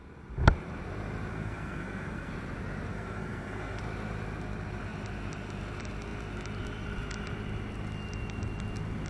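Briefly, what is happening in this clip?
Motorbike riding on wet streets, heard through an action camera: a steady engine hum under road and wind noise, with a crackling patter of rain and spray.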